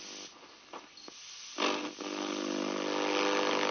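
Static hiss with a steady buzzing tone from the small speaker of a kit-built FM receiver, heard off-station as its knob is turned. It comes in about two seconds in and grows louder, after a few faint clicks.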